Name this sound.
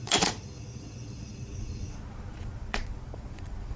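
typewriter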